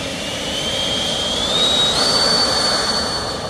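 HSD Skysword RC jet's electric ducted fan spooling up for its takeoff run: a rising whine that climbs steadily, steps up to full power a little under two and a half seconds in and holds there. It is loudest around that moment and fades as the jet rolls away.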